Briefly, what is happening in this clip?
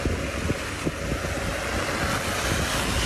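A steady low rumble with wind buffeting the microphone, broken by frequent short, irregular thumps.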